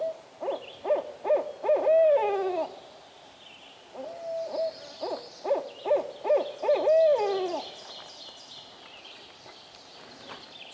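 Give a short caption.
Barred owl calling.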